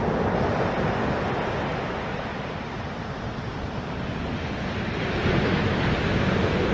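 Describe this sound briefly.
Ocean surf breaking on a beach: a steady wash of waves, with wind on the microphone.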